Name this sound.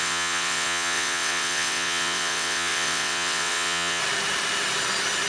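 power drill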